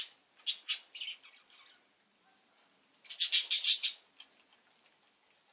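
Budgerigars chirping in two short flurries of high calls, the second about two and a half seconds in.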